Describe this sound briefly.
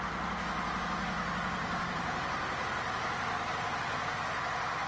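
2019 Harley-Davidson Ultra's 114 cubic-inch V-twin: a few clicks and a faint hum with the ignition on.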